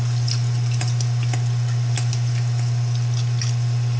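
Eating by hand at close range: a scattering of soft, irregular small clicks from mouth and fingers as rice and fried fish are eaten, about nine over a few seconds. Under them runs a steady low hum, the loudest thing heard.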